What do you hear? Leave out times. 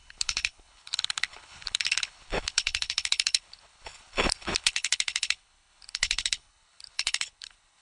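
Metal differential parts of a Wheel Horse transmission (pins, pinion gears, axle shafts) clicking and clattering as they are worked into the cast-iron housing by hand, heard as short runs of rapid clicks and knocks, sped up fourfold.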